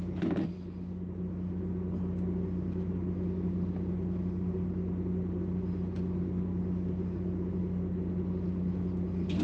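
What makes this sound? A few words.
crimping tool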